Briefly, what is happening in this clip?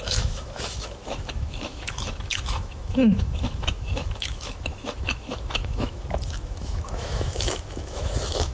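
A person chewing and crunching mouthfuls of spicy noodle salad and crisp raw lettuce close to the microphone.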